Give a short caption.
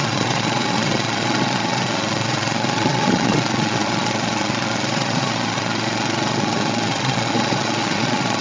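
Kohler 25 hp gasoline engine running steadily under load, driving a small 25-cubic-foot feed mixer that is tumbling chopped hay.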